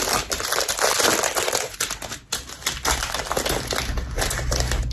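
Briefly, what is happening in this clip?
Thin clear plastic packet crinkling as it is handled and opened to take out a fly.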